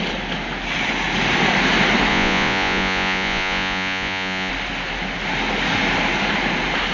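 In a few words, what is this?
surf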